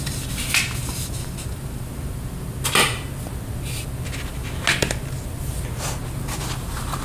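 Paper booklets and packaging handled with cotton-gloved hands: three sharp taps about two seconds apart, the middle one loudest, then soft paper rustles, over a faint steady hum.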